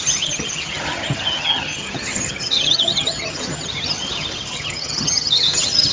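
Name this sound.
bird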